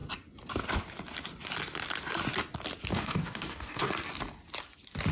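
Trading-card blister pack being torn open by hand: irregular tearing and crinkling of the cardboard backing and plastic, loudest about three and a half seconds in.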